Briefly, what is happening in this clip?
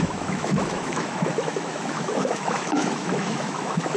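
Creek water sloshing and lapping, with many small, irregular splashes as people move through it.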